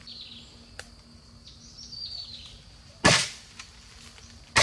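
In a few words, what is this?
knocking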